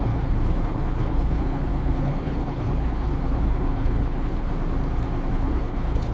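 Small river ferry's engine running with a steady, unchanging drone.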